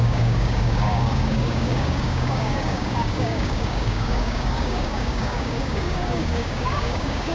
Marietta Square, S Park Square NE, Marietta, GA, USA - Center Of Marietta Square
A recording done at a small park in the middle of Marietta Square. People were out and about due to the sunshine and unseasonably warm weather, and a group of people were in the center of the park for some kind of gathering. There's a fountain at the very center of the park, and the entire area is surrounded by roads. There's also a children's play area to the right of the recorder. Multiple people walked by and inspected my recording rig, but thankfully nobody disturbed it or asked me what it was while it was on. Recorded with a Tascam dr-100mkiii and a windmuff.